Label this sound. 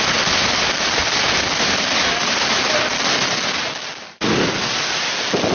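fireworks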